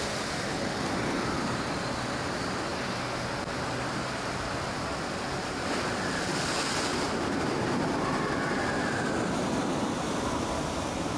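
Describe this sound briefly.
Water rushing steadily through a water ride's flume channel, with three brief louder surges of noise.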